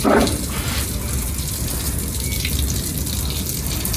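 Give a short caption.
Water spraying from a garden hose and splashing onto a wet concrete floor, a steady rushing hiss.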